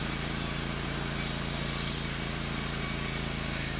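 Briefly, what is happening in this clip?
Woodmizer LT15GO bandsaw mill running under its 25 hp Kohler engine, the band blade sawing through a pine log: a steady engine note under a hiss of cutting.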